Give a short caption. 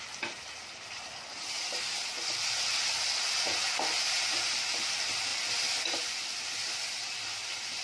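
Tomato paste and fried onions sizzling in hot oil in a metal pot while being stirred with a steel spoon.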